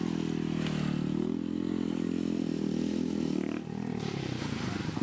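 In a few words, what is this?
minibike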